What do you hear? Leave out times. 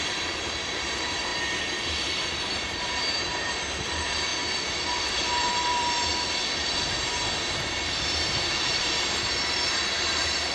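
Canadian Pacific diesel locomotives pulling and pushing a heavy coal train up a grade, a steady engine drone.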